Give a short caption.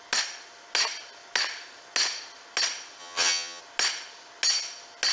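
Hand hammer striking a red-hot railroad spike on a chain-wrapped steel anvil block.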